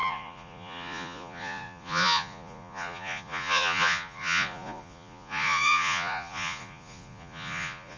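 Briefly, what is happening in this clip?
Domestic geese honking: about a dozen short calls with brief pauses between them.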